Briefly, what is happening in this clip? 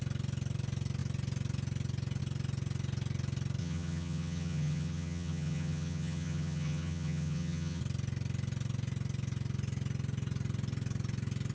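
A motorboat's engine running steadily while the boat is underway: a loud, unchanging low drone that holds the same speed throughout.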